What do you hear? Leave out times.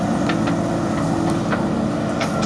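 JCB backhoe loader's diesel engine running steadily under load as the backhoe digs.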